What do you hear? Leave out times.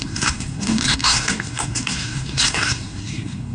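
Origami paper being folded and creased by hand: faint, irregular crinkling and rustling with scattered sharp clicks as folds are pressed, over a steady low hum.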